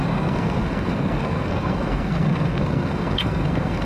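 Rain falling on a car's roof and windows, heard from inside the cabin as a steady even hiss. Two brief clicks sound near the end.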